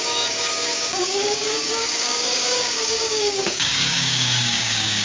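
High-speed rotary handpiece with a fine bur engraving the gold eagle head of a ring, running as a steady whine whose pitch dips and rises with the work. It cuts off sharply a little before three and a half seconds in, leaving a hiss and low hum that fade out near the end.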